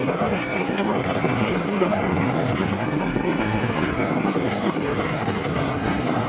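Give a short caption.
An airliner's engines running loud and steady.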